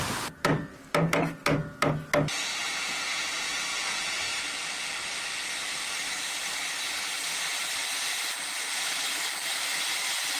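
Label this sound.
gas torch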